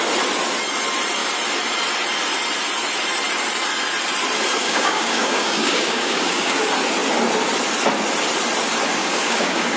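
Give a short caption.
Sawmill log-processing line running: saws cutting through a log as it is fed on roller conveyors, a loud steady noise with a couple of brief knocks.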